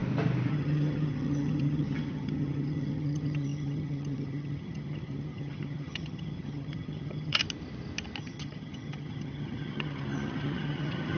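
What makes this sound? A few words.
traffic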